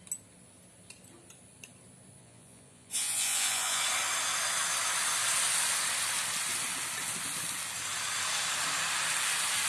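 Rice batter poured into a hot oiled non-stick frying pan, sizzling as it hits the oil. A few light clicks come first, then the sizzle starts suddenly about three seconds in and carries on steadily.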